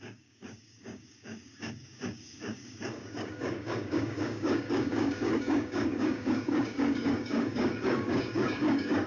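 Coal-fired miniature steam locomotive pulling away and coming closer. Its exhaust chuffs start slow and faint, then speed up and grow loud over a steady hiss of steam. Near the end a steam whistle begins to sound.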